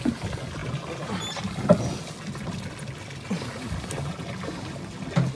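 Sea water lapping and slapping against the side of a small fishing boat, in irregular splashes every second or two, the loudest a little over one and a half seconds in.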